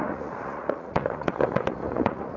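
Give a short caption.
Fireworks going off across a city: a steady wash of distant bangs and crackle.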